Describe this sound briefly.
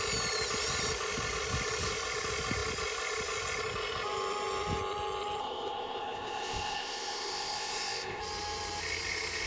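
Electric motors and gearboxes of a Huina RC excavator whining.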